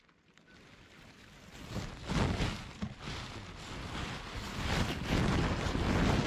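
Loud rushing and rustling on the camera's microphone, starting about one and a half seconds in and swelling in gusts: tall grass and wind brushing against the camera as it is moved about.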